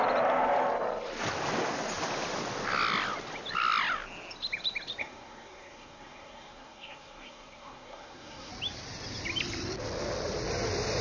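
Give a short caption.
Natural ambient soundscape: short bird calls.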